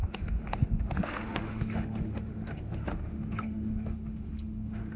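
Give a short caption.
Lake water lapping and splashing against the nose of an inflatable stand-up paddleboard as it glides, a string of small irregular slaps and drips, over a steady low hum.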